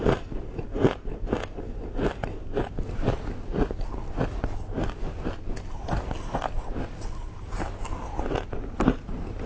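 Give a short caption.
Shaved ice being crunched and chewed close to a clip-on microphone: a continuous run of crisp crackling bites and crunches.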